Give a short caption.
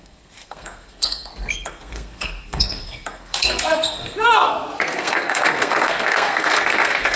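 Table tennis rallies.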